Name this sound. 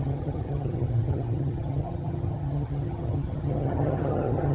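car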